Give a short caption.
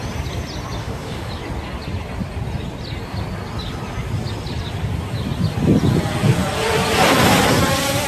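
A Hubsan H501S quadcopter's brushless motors and propellers whine as it flies.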